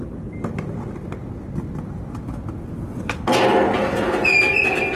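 Skateboard sliding down a wet metal stair handrail: after faint light clicks, a sudden loud grinding scrape starts about three and a half seconds in and carries on, with the rail ringing in a high tone partway through.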